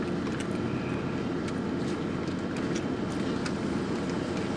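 Steady hum of a car idling with the air conditioning on, heard from inside the cabin, with a few faint clicks.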